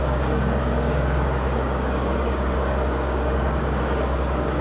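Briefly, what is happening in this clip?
Kubota compact tractor's diesel engine running steadily, with its mid-mount mower deck spinning and cutting grass.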